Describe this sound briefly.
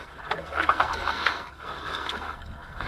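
Small sea waves washing and splashing against shore rocks in uneven surges.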